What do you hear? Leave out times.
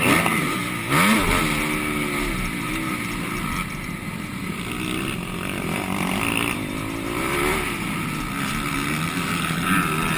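Motocross bike engine, heard from the rider's helmet camera, revving up and dropping back over and over as the rider accelerates and shuts off along the track.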